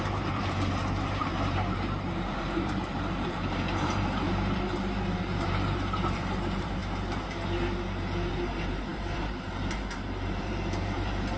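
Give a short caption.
Diesel engine of a small modified crawler tractor running steadily at an even, unchanging speed.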